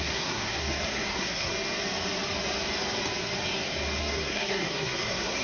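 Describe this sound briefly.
Steady background din of a busy night-market street-food stall: an even hiss with a constant mechanical hum and occasional dull low thuds.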